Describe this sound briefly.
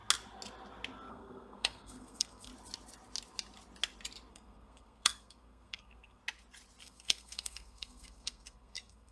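Irregular sharp clicks and light taps of a small PH00 screwdriver working the tiny screws out of the fan covers on an Acer Nitro 5 laptop's cooler, with the screws and plastic parts handled between them. A faint low hum sits underneath.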